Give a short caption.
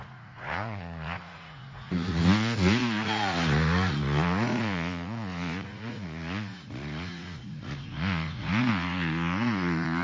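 Triumph motocross bike engine revving hard and falling back over and over as the rider accelerates through the sand and shifts gears, the pitch climbing and dropping repeatedly.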